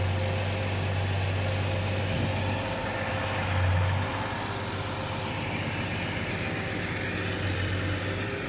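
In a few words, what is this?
fire engine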